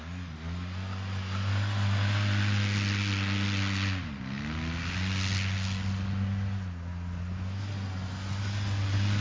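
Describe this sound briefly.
Polaris Sportsman 700 ATV engine revving up and down again and again as the quad spins donuts in snow.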